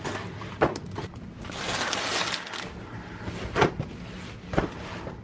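Rustling and crinkling of a metallic bubble mailer and its contents being handled, with a longer rustle about two seconds in and a few sharp light taps.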